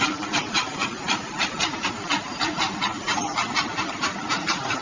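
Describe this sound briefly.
Miniature live-steam locomotive exhaust chuffing in a steady, slow beat. The sound is time-stretched to about 18% of its original speed so that it sounds like a full-size engine.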